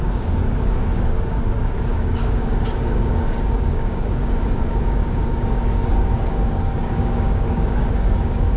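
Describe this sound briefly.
Irizar ie tram battery-electric bus riding at speed, heard from inside the cabin: a steady low road rumble with a constant electric drive hum, and occasional light rattles.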